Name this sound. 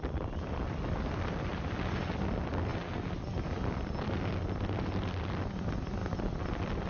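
drone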